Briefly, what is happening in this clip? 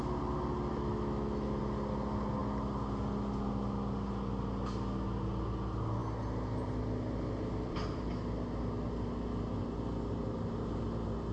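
An engine running steadily at an even speed.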